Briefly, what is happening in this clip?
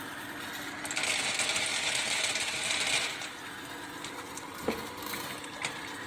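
Ridgid drain-cleaning machine spinning its coiled steel cable through a drain line to clear a blockage, a continuous metallic rattling whir.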